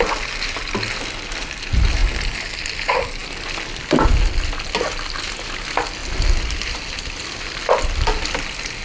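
Boiled penne frying in butter and oil in a pan, sizzling steadily, while a wooden spoon stirs it with irregular scrapes and knocks against the pan.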